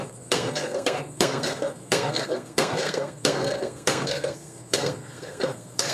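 Hammer blows on a riding-mower deck's blade spindle, driving out the rusted lower bearing: a steady run of about ten sharp metallic strikes, one every two-thirds of a second or so, each with a short ring.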